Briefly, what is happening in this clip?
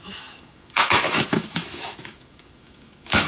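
Cardboard shipping box being opened by hand.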